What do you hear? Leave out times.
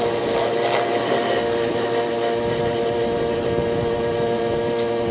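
Pressure washer running steadily: an engine-driven pump drone over the hiss of the water spray.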